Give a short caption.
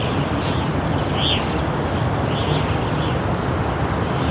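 Many birds chirping in short high calls, scattered throughout, over a steady low rumble of city traffic.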